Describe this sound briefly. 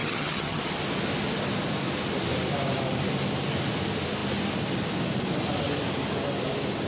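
A large aluminium pot of water boiling hard over a wood fire, a steady hiss of steam and bubbling.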